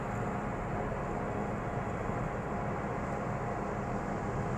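Steady road and engine noise inside a moving car's cabin at highway speed, an even rush with a low hum.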